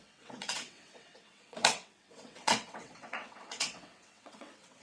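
Plastic toy doctor-kit instruments clacking against each other and their plastic cup as they are picked through: a string of separate clicks and knocks, the loudest two about one and a half and two and a half seconds in.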